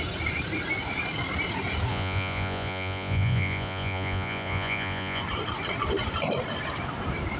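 Steady low hum of road traffic in a jam on wet streets, with a faint high warbling chirp that keeps repeating. There is a low thump about three seconds in and a short sharp sound about six seconds in.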